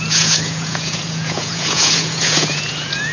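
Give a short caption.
Footsteps and rustling through undergrowth.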